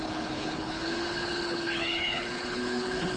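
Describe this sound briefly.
A Ridgid wet/dry shop vac running as a blower: a steady motor whine over the rush of air from its hose.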